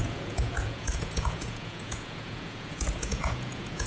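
Keystrokes on a computer keyboard: scattered single key clicks, then a quicker run of several keys about three seconds in.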